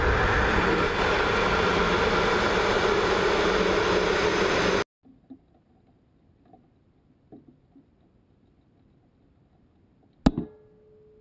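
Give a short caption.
Solid rocket motor firing at liftoff, heard through a camera mounted on the rocket's outer skin.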